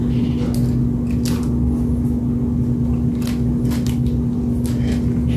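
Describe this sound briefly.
Light, irregular clicks and rustles of hands handling a bamboo-and-paper rubber-band ornithopter toy, its sticks, rubber bands and wing frame.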